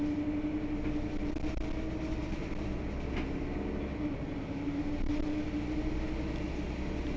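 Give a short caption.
Mercedes-Benz Citaro city bus engine idling while the bus stands still.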